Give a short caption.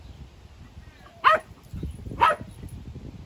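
Mini Australian Shepherd puppy barking.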